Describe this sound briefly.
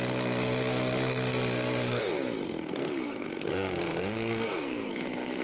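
Two-stroke chainsaw cutting through tulip poplar logs.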